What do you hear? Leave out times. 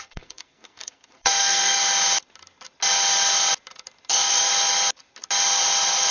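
Milling machine spindle spinning a cup grinding wheel that grinds the flats of a high-speed steel hex broach bit. A steady running sound in several short stretches, each starting and stopping abruptly.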